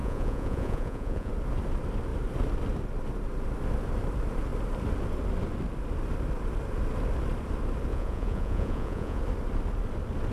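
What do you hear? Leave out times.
Honda Africa Twin CRF1000L's parallel-twin engine running at a steady highway cruise, heard from the rider's seat with heavy wind rush on the microphone.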